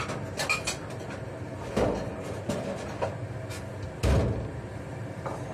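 Kitchen cookware and utensils being gathered and set down: scattered knocks and clatters, the loudest about one and a half and about three and a half seconds in, over the steady noise of a running range hood.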